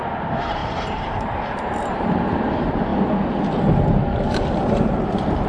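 Steady rumble of traffic on the road bridge overhead. A hooked mangrove snapper splashes at the surface of the water about halfway through.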